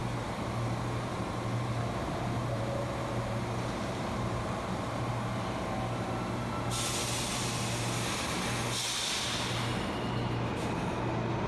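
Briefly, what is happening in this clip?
R46 subway train standing at the platform.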